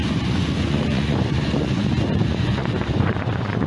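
Motorcycle running while being ridden, with wind rumbling on the microphone; a dense, steady low rumble.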